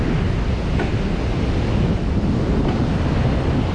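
Sea surf washing onto a sandy beach, mixed with steady wind buffeting the microphone.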